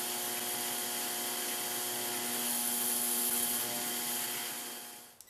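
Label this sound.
drill press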